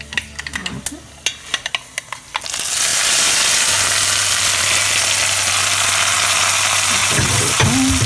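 Mustard seeds crackling and popping in hot coconut oil. About two and a half seconds in there is a sudden loud sizzle as the hot tempering of mustard seeds, dried red chillies and curry leaves is poured onto the yogurt-and-coconut cucumber pachadi, and the sizzle goes on steadily. One sharp click comes near the end.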